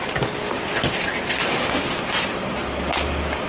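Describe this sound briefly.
Kittens' paws and claws scuffing, tapping and scratching on a wooden floor and against the camera, close to the microphone. The sounds are small irregular clicks and scuffs, with a few sharper knocks.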